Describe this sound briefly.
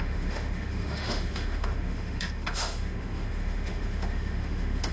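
A steady low mechanical hum, with scattered clicks and knocks as a long metal snake hook works inside a wooden snake box.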